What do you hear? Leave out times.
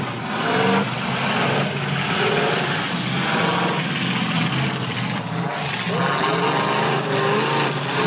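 Several demolition-derby cars' engines running and revving together, their pitches rising and falling as the cars accelerate and back off.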